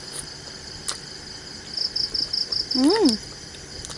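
Crickets chirping in a high, fast pulsed trill. About three seconds in, a short 'mmm' hum rises and falls in pitch from the woman chewing a mouthful of burger.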